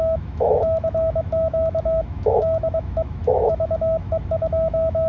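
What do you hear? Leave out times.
Ham radio transceiver's Morse code (CW) sidetone: a steady single tone keyed on and off in dots and dashes as the operator calls CQ. Short patches of hissy receiver band noise come between the keyed stretches.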